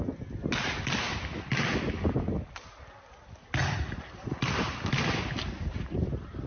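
Fireworks display: about eight sharp bangs of rockets bursting, irregularly spaced, each trailing off in a hiss.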